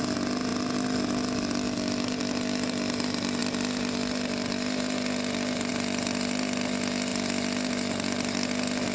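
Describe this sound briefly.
Saito 91 FS four-stroke glow engine, rebuilt with a Bowman piston ring, running in an RC P-51 Mustang model. It holds a steady speed without revving up or down, showing the freshly overhauled engine running properly again.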